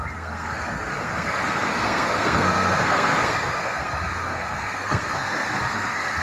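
Ocean surf breaking and washing up a sandy beach, a steady rush of waves that swells a little about two and a half seconds in, with wind rumbling on the microphone.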